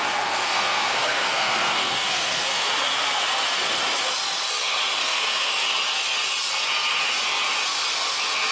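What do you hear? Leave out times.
Steady hiss-like rushing noise with no distinct events.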